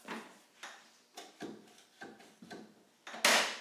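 Clutch pedal and linkage being worked by hand to coax the stalled fluid through the hydraulics: a run of about seven short mechanical clunks, roughly one every half second. The last one, near the end, is the loudest and longest.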